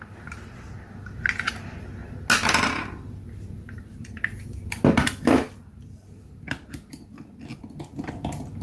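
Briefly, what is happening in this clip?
Handling and taking apart the frame of a Colt 1911 CO2 BB pistol: small clicks, scrapes and taps of plastic and metal parts.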